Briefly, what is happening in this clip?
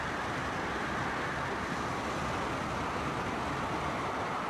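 A Tokaido Shinkansen bullet train coming out of a tunnel and running through the station.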